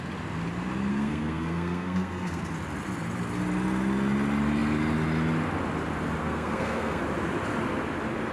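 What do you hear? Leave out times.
Steady road traffic on a multi-lane city road, a continuous rush of tyres and engines.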